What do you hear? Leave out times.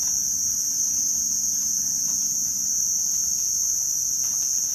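Night insects trilling in one steady high note over otherwise quiet surroundings.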